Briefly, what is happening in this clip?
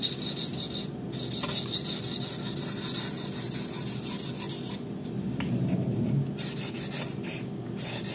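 Kizer Fighter folding knife's 154CM steel blade being stroked back and forth across a Makita medium-grit waterstone, a gritty scrape on every pass. The strokes come in runs broken by short pauses.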